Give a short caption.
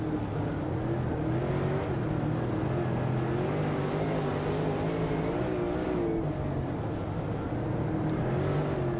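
Steel-block dirt late model's V8 engine at racing speed, heard from a camera mounted on the car, its pitch climbing and dropping several times as the throttle is worked, over steady wind and tyre noise.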